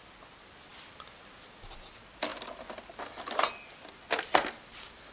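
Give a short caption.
Hands handling the plastic parts of a robot vacuum cleaner.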